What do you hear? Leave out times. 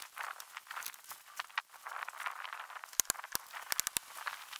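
Plastic sheeting rustling and crinkling as it is handled, with many short sharp clicks and taps scattered throughout.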